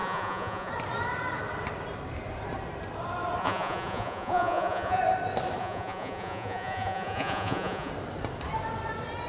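Court shoes squeaking on a badminton court floor, with one sharp racket-on-shuttlecock hit about three and a half seconds in.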